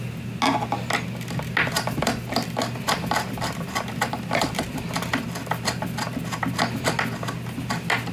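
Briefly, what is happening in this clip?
Hand screwdriver tightening a screw and washer down into a wooden dresser leg: irregular small clicks and scrapes of the tool turning in the screw head.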